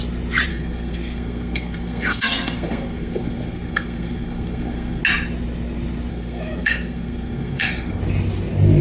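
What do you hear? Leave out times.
Two metal spoons scraping and clinking against each other and a cast-iron skillet as creamed spinach is scooped and shaped, with the odd tap on a porcelain plate.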